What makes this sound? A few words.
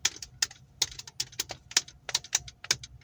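clicking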